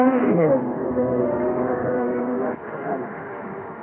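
A male Quran reciter's long sung note slides downward and ends about half a second in. A quieter, lower held tone follows and breaks off a little before three seconds, leaving the faint background noise of an old live recording.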